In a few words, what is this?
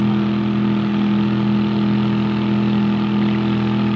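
tractor engine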